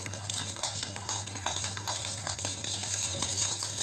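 Wire whisk stirring thick pastry cream in a stainless steel bowl, its wires ticking and scraping against the metal in quick, irregular strokes as butter and gelatine are worked into the cream.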